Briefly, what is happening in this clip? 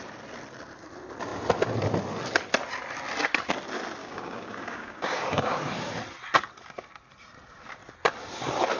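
Skateboard wheels rolling on concrete, broken by sharp clacks of the board popping, hitting and landing. The sound comes in several short stretches with abrupt cuts between them.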